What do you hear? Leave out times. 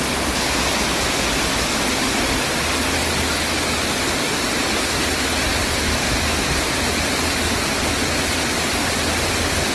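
Shallow stream water rushing and rippling over stepping stones and rocks, a steady even rush, with a low hum underneath for most of the time.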